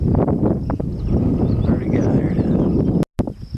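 Loud low rumble of wind and handling noise on a camcorder microphone while moving outdoors, with some faint, indistinct speech. The sound drops out abruptly about three seconds in, at an edit.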